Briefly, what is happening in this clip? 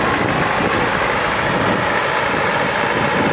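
JCB backhoe loader's diesel engine running under varying load as the machine works, with a few sharp knocks.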